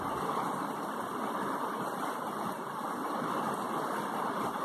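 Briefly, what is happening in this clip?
Mountain creek water rushing down a small rocky cascade, a steady full rush.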